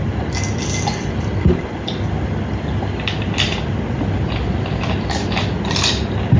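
A person eating noodles: quiet chewing with small wet clicks and slurps. Two dull thumps, the loudest sounds, come about one and a half seconds in and again near the end.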